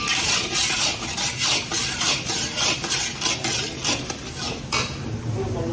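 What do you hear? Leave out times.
Long metal spatula scraping and stirring around a large iron kadai in quick repeated strokes, turning mustard seed, dals and turmeric in hot oil, with a light sizzle underneath.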